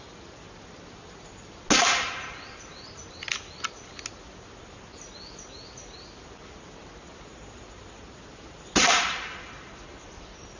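Scoped air rifle fired twice, about seven seconds apart: each shot is a sharp crack with a short fading tail. A few light clicks follow about a second and a half after the first shot.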